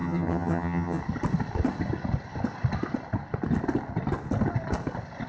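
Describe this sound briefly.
Fireworks display: a continuous barrage of rapid bangs and crackling from shells and fountain effects firing in quick succession, over a steady low roar.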